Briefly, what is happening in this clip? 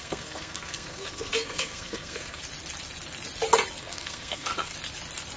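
Chicken pieces and grated coconut deep-frying in plenty of oil in a wok: a faint steady sizzle, with a few sharp pops.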